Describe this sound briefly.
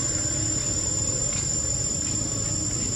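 Steady high-pitched drone of forest insects.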